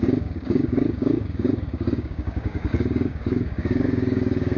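Loud exhaust of an Asian Beast 250 dirt bike, its engine running and blipped again and again in short revs, then held up for about a second near the end.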